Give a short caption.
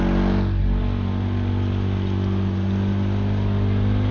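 Side-by-side UTV fitted with tracks driving through a muddy field: a steady engine drone with churning track and mud noise.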